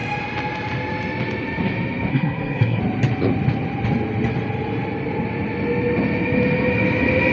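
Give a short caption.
Modernised NS VIRM double-deck electric train pulling away, its traction motors giving a whine of several tones that rises slowly in pitch as it gathers speed. Under it is the rumble of wheels on the rails.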